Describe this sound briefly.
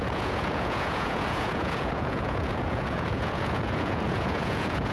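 Steady, loud wind rush over the microphone of a moving vehicle, with engine and road noise underneath.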